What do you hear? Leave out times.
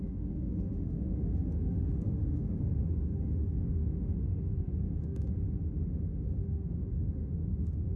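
Airbus A320neo's turbofan engines and airframe rumble heard from inside the passenger cabin.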